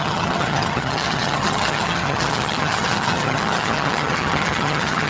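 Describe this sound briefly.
Infantry fighting vehicle's engine running with a steady low drone.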